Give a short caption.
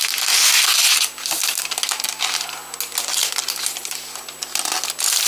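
Plastic packaging crinkling in repeated bursts as it is handled.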